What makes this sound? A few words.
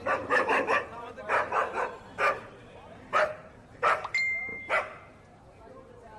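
dog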